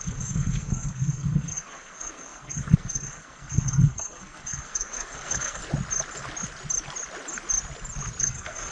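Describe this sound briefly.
Small waves gently lapping at a rocky lake shore, under an insect's fast, steady, high-pitched chirping.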